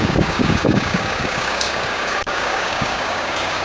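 A few dull low thumps in the first second, then a steady, fairly quiet background rumble and hiss.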